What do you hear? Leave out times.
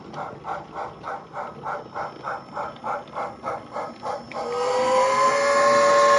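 Sound unit of an HOn3 model Colorado & Southern Mogul steam locomotive: steady exhaust chuffs.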